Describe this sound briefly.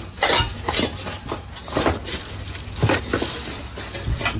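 Scattered clicks and clinks of hand tools on metal parts during engine work, over a steady high-pitched insect drone.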